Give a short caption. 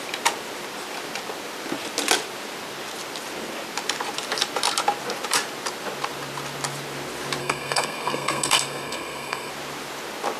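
Plastic access covers and the hard drive on the underside of a Dell Inspiron 1420 laptop being fitted and pressed into place: scattered sharp plastic clicks and taps.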